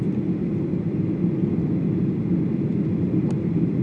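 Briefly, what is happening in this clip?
Steady low rumble of an airliner cabin, jet engines and airflow, heard from a window seat during final approach and landing; the level stays even throughout.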